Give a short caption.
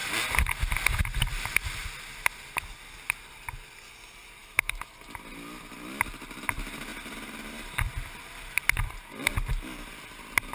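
1996 Honda CR250 single-cylinder two-stroke engine revving up and down as the dirt bike is ridden, heard from a helmet-mounted camera with wind noise and knocks from the bumps.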